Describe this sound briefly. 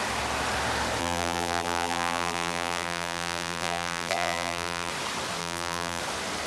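Steady splashing of a pond's fountain jets.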